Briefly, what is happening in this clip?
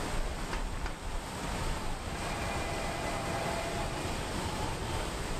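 Steady rush of a large two-tiered fountain's splashing water mixed with downtown traffic, with brief vehicle horn toots over it.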